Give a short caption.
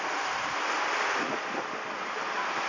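Wind rushing over the microphone and surf washing on the beach, with the engine of a tractor hauling a fishing boat up the sand running steadily in the distance.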